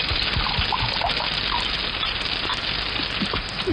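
Soft, irregular clicking with faint short squeaks over a steady hiss.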